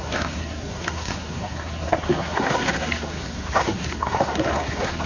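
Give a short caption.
Kayak paddle strokes in shallow water: scattered small splashes, with water pouring and dripping off the blade. A steady low hum runs underneath.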